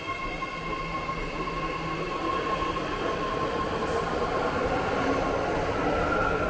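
BART Fleet of the Future electric train pulling out of the station and gathering speed. A steady electric whine and rail rumble grow louder, and a higher whine joins near the end.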